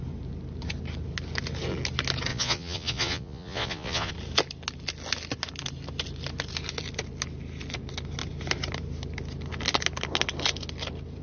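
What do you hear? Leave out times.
Clear plastic salad clamshell and its bagged topping packets crinkling and crackling as they are handled, in many short, irregular crackles over a steady low hum.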